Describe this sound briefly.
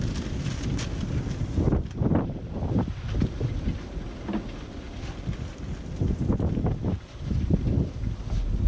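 Wind buffeting the microphone in an uneven low rumble, with scattered knocks and rustles from the wrapped ribs being handled.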